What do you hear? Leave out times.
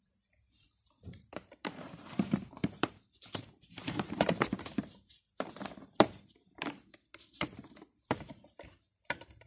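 Handling noise: a plastic hair dryer and its cord being moved about against a cardboard box.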